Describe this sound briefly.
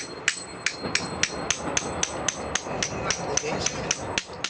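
A hammer tapping a metal tent peg into the ground through a tent's corner loop.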